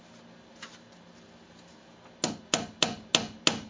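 Claw hammer driving a preset nail through a crown-molding corner block into the wall. After a couple of seconds of faint handling clicks, it starts a steady run of sharp strikes, about three a second.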